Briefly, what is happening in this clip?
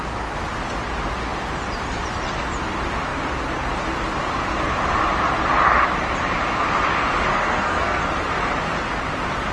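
Class 158 diesel multiple unit pulling away, its engines and wheels on the rails a steady rumble.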